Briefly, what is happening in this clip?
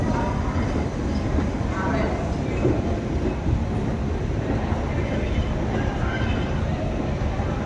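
Busy London Underground station sound: voices of passers-by echoing in a tiled hall, under a steady mechanical rumble of the long escalator being ridden.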